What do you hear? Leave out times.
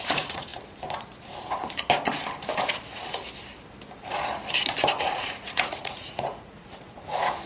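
Paper envelope blank being creased: a hand-held scoring tool is run along the folds and the paper rubbed and folded against a cutting mat, giving a series of short scraping and rustling strokes.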